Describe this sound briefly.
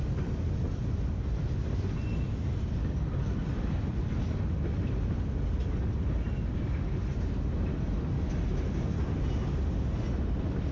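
Freight train cars, covered hoppers and open gondolas, rolling past close by. The steel wheels on the rails make a steady, loud rumble.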